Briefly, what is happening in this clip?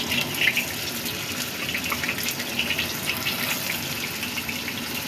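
Hot oil sizzling steadily in a wok as pieces of fish-stuffed tofu (yong tau foo) fry fish-side down, with scattered crackles and pops.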